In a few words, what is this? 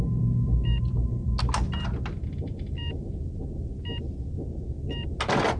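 medical monitor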